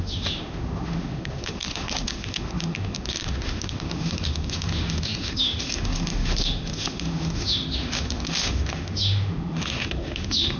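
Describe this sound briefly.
Candy bar wrapper crinkling and tearing as it is opened, in many short crackles, while birds chirp repeatedly in the background.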